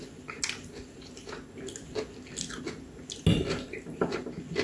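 A person chewing a mouthful of salad with beans, faint wet chewing with small crunches, and one louder click about three and a half seconds in.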